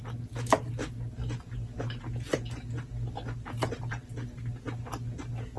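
Close-up chewing of crisp leafy salad, heard as a run of short crunches and wet mouth clicks over a steady low hum.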